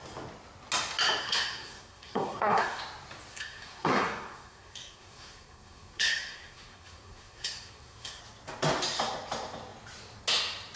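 Dishes clattering: a ceramic bowl and spoon knocked and clinked, in an irregular string of about a dozen sharp clinks with short ringing, the loudest about two and a half to three and a half seconds in.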